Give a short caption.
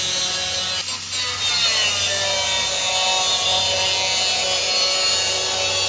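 Electric angle grinder running against the rusted steel of a car's lower door sill, grinding the rust off: a steady motor whine over a gritty rasp.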